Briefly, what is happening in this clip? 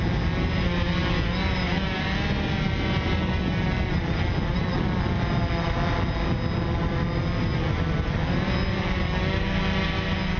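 DJI F550 hexacopter's six electric motors and propellers whining steadily in flight, heard up close from a camera mounted on its frame; the pitch wavers up and down as the throttle changes.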